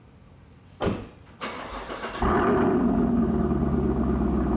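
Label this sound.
car exhaust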